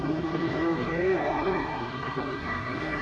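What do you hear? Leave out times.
Civil defence air-raid sirens wailing over the city, more than one overlapping.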